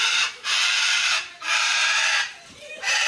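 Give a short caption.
Blue-and-gold macaw screeching.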